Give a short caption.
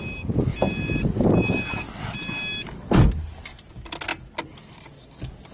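Getting into a Subaru Impreza S-GT.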